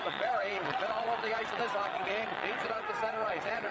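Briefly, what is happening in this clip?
Male TV commentator talking over the steady noise of an arena crowd, with a few short knocks from sticks and puck on the ice and boards.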